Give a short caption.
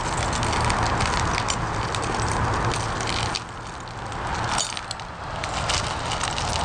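Broken glass crunching and clinking under bare feet, in many small scattered clicks, over a soft hiss that swells and fades a few times.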